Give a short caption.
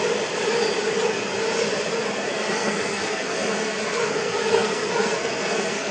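Train rolling past: a steady noise of wheels running on the rails, with no horn and no clear clickety-clack rhythm.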